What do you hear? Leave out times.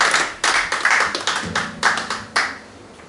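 A small audience applauding between songs.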